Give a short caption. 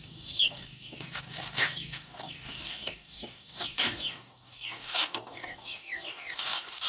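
A chick peeping over and over in short falling cheeps, mixed with sharp knocks of a hoe striking hard ground.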